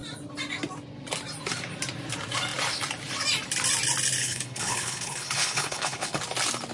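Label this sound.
coffee grinder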